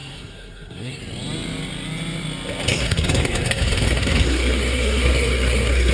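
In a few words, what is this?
bulldozer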